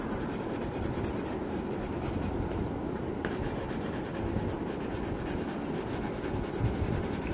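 Yellow coloured pencil shading on paper: a steady, continuous scratching of the pencil lead rubbing back and forth over the sheet.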